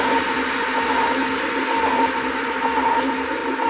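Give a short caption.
Minimal techno in a DJ mix, in a sparse stretch: sustained droning tones under a wash of hiss, with no strong beat.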